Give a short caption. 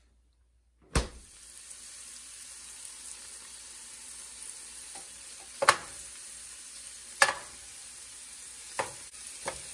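Home cooking sounds in short cut-together clips.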